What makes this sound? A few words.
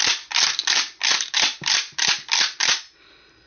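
shotgun pump action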